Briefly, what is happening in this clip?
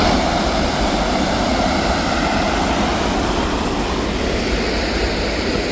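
Steady rush of a waterfall's falling water.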